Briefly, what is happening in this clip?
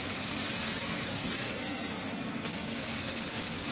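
Electric arc welding on a steel frame: the steady crackling sizzle of the welding arc.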